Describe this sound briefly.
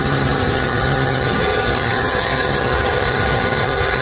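Electric pressure washer's motor and pump running with a steady whine, its spray hissing onto a car roof.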